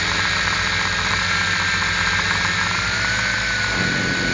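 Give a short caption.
Electric motors and propellers of a small multirotor camera drone, heard up close from its own onboard camera: a steady whine made of several tones that drift slightly in pitch as the motors adjust.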